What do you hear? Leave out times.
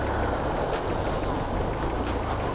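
Motorcycle crossing a fast-flowing mountain stream: the engine runs low under a steady rush of water.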